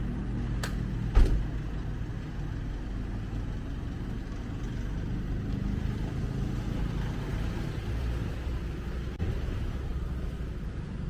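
Steady low rumble of vehicle engine and road noise, with two sharp knocks about a second in, the second one the loudest.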